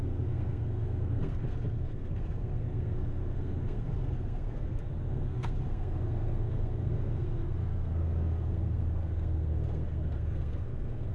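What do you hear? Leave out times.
Heavy rigid truck's diesel engine and road noise heard from inside the cab while driving: a steady low rumble with a few light clicks.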